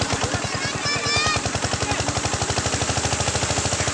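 A small engine chugging with loud, even, rapid thumps that quicken to about ten a second within the first couple of seconds and then hold steady.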